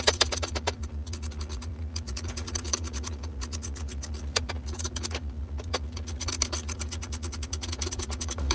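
Ratchet wrench clicking rapidly as an 8 mm bolt on top of a generator's starter is tightened down, in several runs of quick clicks, about ten a second, with short breaks between strokes.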